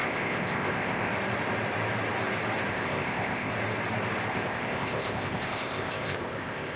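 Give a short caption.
Metal lathe running with its cutting tool scraping inside the bore of a Tullu water pump's housing.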